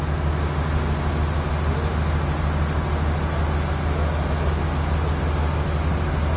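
A steady low engine hum under an even hiss.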